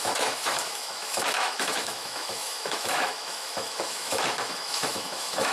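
Ground sausage meat and ham pieces being mixed by a gloved hand in a stainless steel bowl, in irregular strokes about once a second.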